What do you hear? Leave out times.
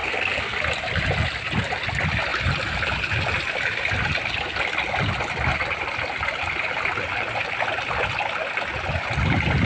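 Water pouring from an irrigation pipe and splashing into a brick-and-concrete channel, a steady trickling rush.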